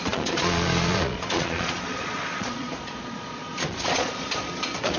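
Warehouse box strapping machine cycling on cartons: a loud whirring burst of about half a second a little under half a second in, then clattering and clicks, and a second burst near the end.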